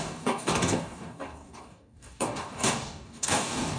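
Galvanized sheet-metal panel being set into place: a sharp metal clank at the start, then scraping and several sharp knocks as the panel is slid and its tabs seat.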